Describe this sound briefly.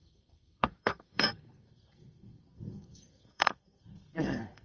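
Sharp metallic clinks and clicks of a chainsaw's chain and guide bar being handled while the chain is taken off.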